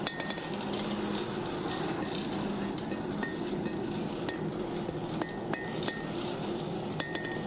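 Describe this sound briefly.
Blacksmith's hand hammer tapping twisted mild-steel fork tines on an anvil: about a dozen light, irregularly spaced taps, several with a brief high ring, shaping the tines so they run parallel. A steady low hum runs underneath.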